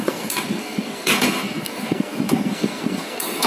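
A few sharp clicks and knocks as a gas stove burner is turned on and lit with a hand-held gas lighter.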